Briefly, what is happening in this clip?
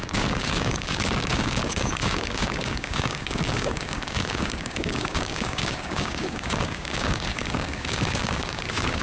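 Wind buffeting the microphone of a moving phone, a loud rumble with crackling gusts.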